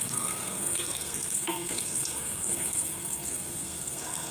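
Whole spices (bay leaf, cardamom, cinnamon and cloves) sizzling quietly in hot mustard oil in a pan, with a couple of faint clicks.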